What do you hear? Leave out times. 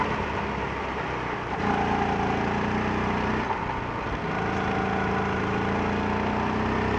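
Go-kart engine running hard, its note falling away and climbing again several times.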